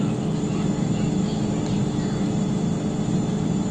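Steady low background hum with no distinct sounds.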